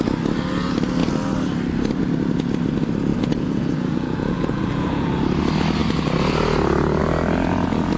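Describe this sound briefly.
Dirt bike engine running at low speed as it is ridden across rough ground, the throttle opening and closing so the pitch rises and falls.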